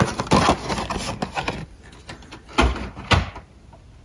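Die-cast toy cars in cardboard-backed plastic blister packs rustling and clicking as they are handled for about two seconds, then two light knocks as they are set down.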